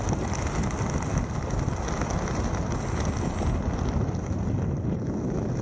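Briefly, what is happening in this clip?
Airflow buffeting a camera microphone during flight under an open parachute canopy: a steady, loud wind rush with a few brief gusts.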